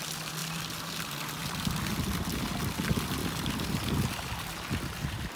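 Water from a spout pouring and splashing steadily into a swimming pool, with low wind rumble on the microphone from about two seconds in.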